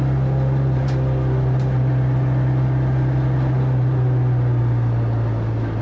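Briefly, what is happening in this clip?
Renault Clio 2 RS four-cylinder engine running steadily while driving on a circuit, heard from inside the cabin.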